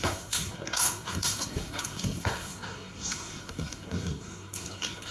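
Close-up chewing and eating sounds of a person eating a meal of rice and curry, with many irregular small wet clicks and smacks.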